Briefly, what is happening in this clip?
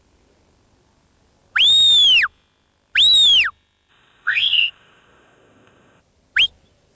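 A sheepdog handler's whistle commands to a working sheepdog: about twenty separate sharp notes with gaps between them, some quick upward flicks and others longer notes that rise and fall.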